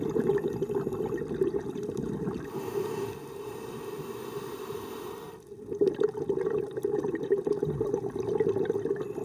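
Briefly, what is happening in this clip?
Scuba diver breathing through a regulator underwater.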